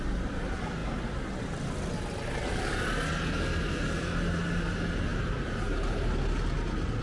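Street traffic: a motor vehicle running close by with a steady low rumble. A higher, slightly wavering tone joins in about two seconds in.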